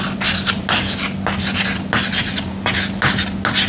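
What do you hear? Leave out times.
Chalk writing on a chalkboard: a string of short, irregular scratches and taps as letters are written.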